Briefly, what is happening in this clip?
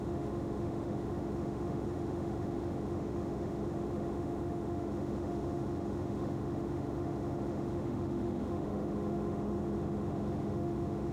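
LG AiDD F4WV309S4E direct-drive front-loading washing machine running a rinse stage with water in the drum, giving a steady mechanical hum that holds one pitch throughout.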